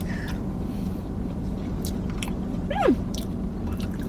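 A person chewing a spoonful of food, with a few soft mouth clicks, then a hummed 'hmm' of approval near the end.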